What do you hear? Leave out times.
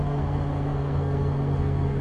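Motorcycle engine running steadily at constant revs, a low even hum with no rise or fall in pitch.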